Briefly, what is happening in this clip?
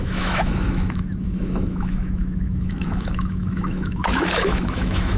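Kayak paddle blades dipping and splashing in the water in a few irregular strokes.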